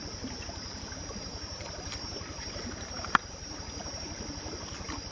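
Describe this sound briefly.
A knife scraping scales off a raw fish: quick runs of sharp scraping clicks as the blade strokes along the body, with a few louder knocks of the blade. A steady high-pitched hum runs behind it.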